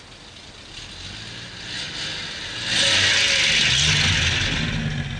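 1975 Triumph TR6's 2.5-litre straight-six passing directly over the microphone. Engine and tyre noise build up, are loudest about two and a half to three and a half seconds in as the engine note rises, then fade away.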